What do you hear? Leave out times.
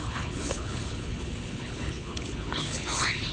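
Soft whispering over a low steady hum.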